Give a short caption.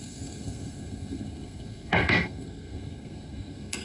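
Glass dessert cups and a metal ladle being handled over a bowl of cider jelly liquid.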